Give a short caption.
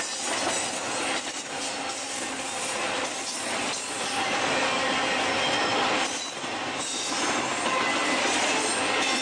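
Piggyback intermodal freight train of truck trailers on flatcars rolling steadily past: wheels clattering over the rails, with a high-pitched wheel squeal coming and going.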